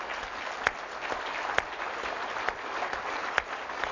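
Audience applauding steadily, with a few louder single claps standing out.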